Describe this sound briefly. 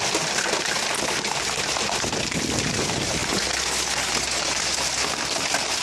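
Hail mixed with heavy rain pelting a yard: a dense, steady clatter and hiss.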